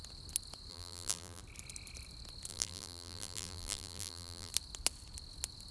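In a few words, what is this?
campfire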